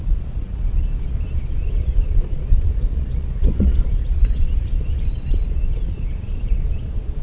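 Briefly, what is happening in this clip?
Outdoor ambience: a low, uneven rumble of wind on the microphone.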